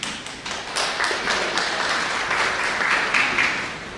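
Church congregation applauding: a few scattered claps build quickly into full applause, which begins to fade near the end.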